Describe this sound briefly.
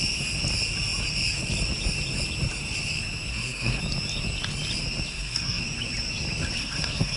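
Steady high-pitched chorus of insects, a continuous shrill buzz, with a low rumble beneath and a couple of faint clicks.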